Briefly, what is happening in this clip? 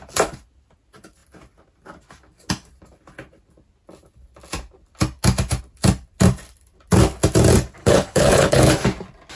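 Hands handling a cardboard shipping box, with close-up scratching, tapping and rustling on the cardboard.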